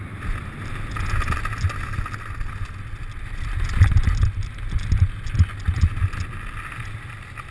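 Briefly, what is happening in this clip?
Mountain bike rolling downhill over a snowy trail: steady tyre rumble with irregular knocks and rattles from the bumps, and wind on the microphone.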